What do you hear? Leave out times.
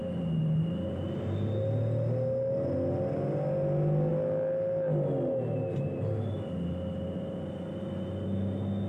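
A bus's diesel engine running under way, heard from inside the passenger cabin, loud and steady.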